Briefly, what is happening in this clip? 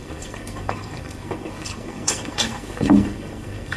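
Eating sounds from two people eating soft starch and egusi soup with their hands: scattered short wet clicks and smacks of chewing and fingers in the food.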